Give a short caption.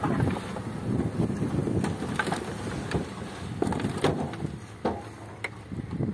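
Dump truck's diesel engine running while the hydraulic hoist tips the bed, and a load of soil and rocks sliding out over the tailgate in a continuous rumble. Several sharp knocks are scattered through it as stones and clods drop.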